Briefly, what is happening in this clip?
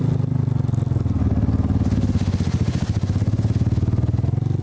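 Off-road vehicle engine running under way across rough ground.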